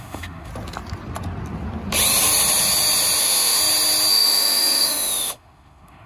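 Cordless drill motor whining at a steady speed for about three and a half seconds, backing a screw out of wood. Before it there are faint rustles and light clicks. The whine drops slightly in pitch just before it cuts off suddenly.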